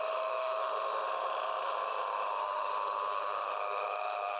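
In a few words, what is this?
model airplane engine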